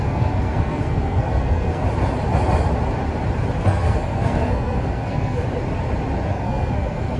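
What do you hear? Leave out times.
Toronto Rocket subway train running between stations, heard from inside the car.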